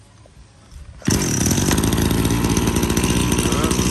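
STIHL two-stroke brush cutter engine being pull-started: quiet for about a second, then it fires suddenly and settles into a steady run. It starts very easily.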